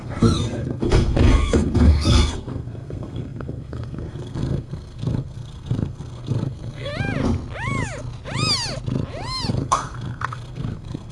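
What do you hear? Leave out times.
Mother cat purring steadily while her kittens nurse, with clusters of short high squeaks.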